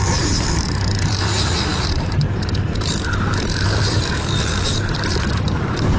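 Spinning reel's drag clicking as a hooked mahi-mahi pulls line off the spool.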